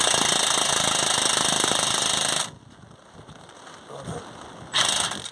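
Cordless impact wrench hammering as it undoes the 16 mm shock absorber bolt, running for nearly three seconds and then stopping, with a second short burst about five seconds in.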